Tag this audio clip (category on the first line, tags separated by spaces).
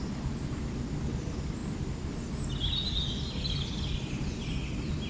Soundscapes > Nature
soundscape weather-data raspberry-pi modified-soundscape data-to-sound nature field-recording natural-soundscape artistic-intervention phenological-recording alice-holt-forest sound-installation Dendrophone